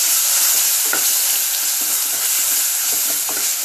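Ginger-garlic paste and browned onions sizzling in oil in a clay pot, with the spatula scraping and knocking against the pot as they are stirred. One sharper knock comes about a second in.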